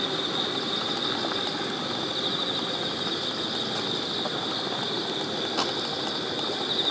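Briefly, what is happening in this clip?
Insects chirring steadily in a high, pulsing band over a constant low rumble like a distant engine or traffic, with no barking from the dogs.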